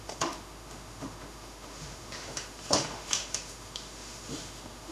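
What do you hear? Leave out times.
Littlest Pet Shop plastic toy figures being handled and set down.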